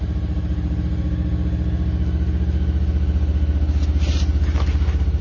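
A steady low motor hum with a fast, even pulse, and a brief rustle about three and a half seconds in.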